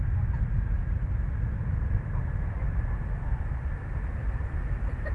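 Boeing 737-800's twin CFM56-7B turbofans at takeoff thrust: a steady, loud, deep rumble with a faint thin whine above it.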